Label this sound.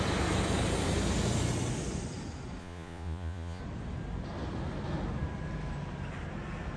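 truck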